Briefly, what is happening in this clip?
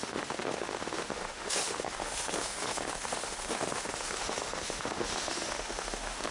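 Steady rain falling on forest leaves and ground, a dense patter.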